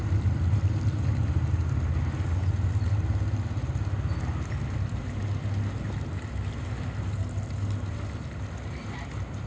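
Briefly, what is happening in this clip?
A motor or engine running steadily with a low drone.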